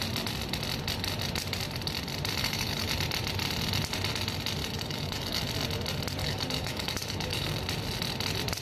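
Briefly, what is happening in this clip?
Robotic MIG welding arc crackling steadily as it lays a weld.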